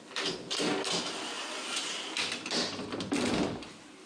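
Bifold closet doors being pulled shut: several knocks and rattles as the panels fold, then the loudest thud as they close near the end.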